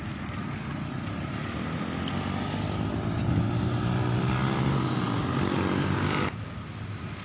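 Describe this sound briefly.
Traffic and wind noise picked up from a moving bicycle.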